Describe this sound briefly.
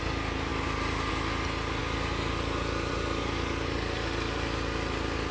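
Off-road lawn tractor engine running steadily while the tractor is driven along.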